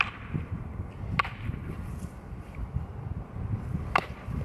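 Short staffs striking in a sparring bout, giving sharp clacks: two in quick succession at the start, one about a second in, and one about three and a half seconds in.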